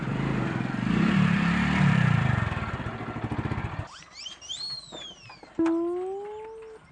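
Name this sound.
motorcycle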